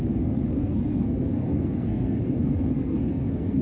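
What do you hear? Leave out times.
Steady low noise of an airliner in flight, engines and rushing air heard inside the cabin during the landing approach, even and unchanging throughout.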